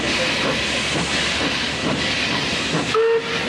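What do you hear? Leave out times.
Steam locomotive working a train.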